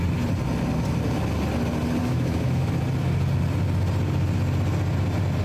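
A converted bus's front-mounted engine running steadily while driving, heard inside the cabin together with road noise. The cabin is not yet sealed or sound-insulated, so the engine comes through plainly.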